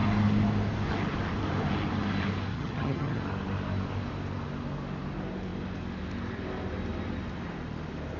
Koto island, Taiwan - Standing on the embankment side
Standing on the embankment side, Aircraft flying through, Sound of the waves
Zoom H2n MS +XY